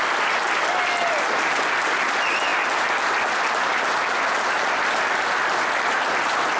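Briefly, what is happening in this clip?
Audience applauding steadily, with a few faint voices calling out over it.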